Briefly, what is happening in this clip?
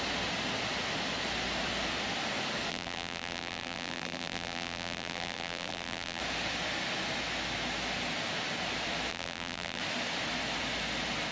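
Aquarama rollover car wash machine running over a car: a loud, steady rushing noise.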